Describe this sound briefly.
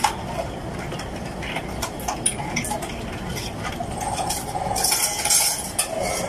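A person eating by hand at a close microphone: chewing and crunching.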